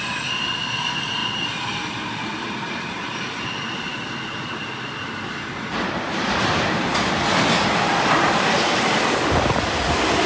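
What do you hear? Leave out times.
R160A subway train standing at the platform with a steady hum.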